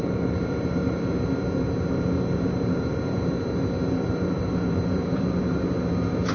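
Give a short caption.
Inside the cab of an ÖBB class 1116 Taurus electric locomotive on the move: steady running noise from the traction motors and converter, with wheel-on-rail rumble.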